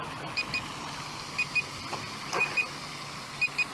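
Radio-control transmitter of a Voltanex Vector S RC boat sounding its low-battery warning: short high double beeps, about one pair a second, telling the driver to bring the boat back in.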